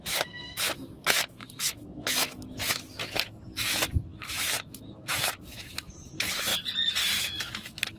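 Katana blade slicing through a sheet of paper in a paper-cutting sharpness test: a quick series of short, crisp slicing hisses, with a couple of longer cuts in the second half.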